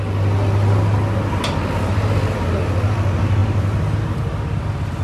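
Steady low engine rumble with a haze of street noise around it, and one sharp click about one and a half seconds in.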